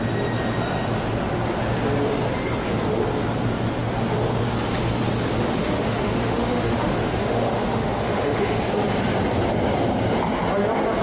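Electric commuter trains at a station platform: a steady low hum and rumble, growing louder near the end as a JR Yamanote Line train runs in alongside the platform.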